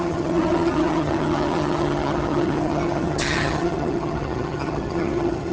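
Feed mill machinery running with a steady hum, and a short, sharp hiss about three and a half seconds in.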